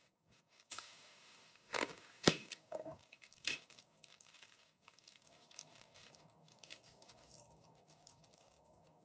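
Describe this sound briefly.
Hands rubbing and squeezing a rubber balloon close to the microphone: two long spells of dense scraping and crinkling.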